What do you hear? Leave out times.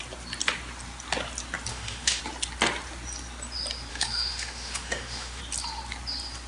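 Dogs eating dry kibble from steel bowls: scattered crunching and small clicks of kibble against the metal.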